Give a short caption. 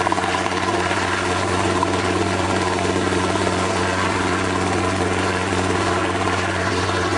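Robinson R22 helicopter's piston engine and two-bladed main rotor running steadily at close range as it hovers low and sets down on its skids.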